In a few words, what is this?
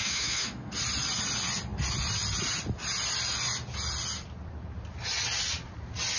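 spray foam gun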